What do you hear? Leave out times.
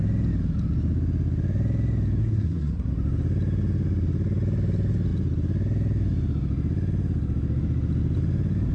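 Honda Africa Twin's parallel-twin engine under way.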